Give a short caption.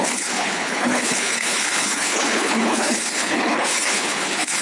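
Electric arc welding on steel plate: the arc crackles and sputters steadily, with a few sharp knocks among it.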